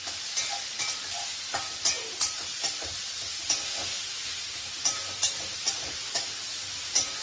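Chopped potatoes, onion and tomato sizzling in oil in a steel wok while a metal spatula stirs them, clinking and scraping against the pan about twice a second.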